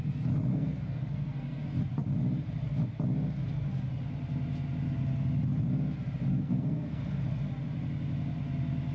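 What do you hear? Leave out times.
Subaru Impreza WRX STi's turbocharged flat-four idling, heard at the exhaust tip as a steady, fast-pulsing low rumble.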